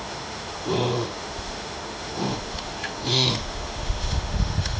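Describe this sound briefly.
Pigs grunting.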